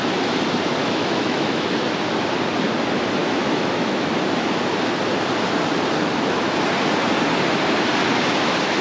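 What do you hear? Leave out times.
Steady rush of water, an even noise with only slight swells and no breaks.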